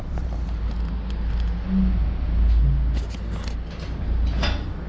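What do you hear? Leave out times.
A steady low machinery hum.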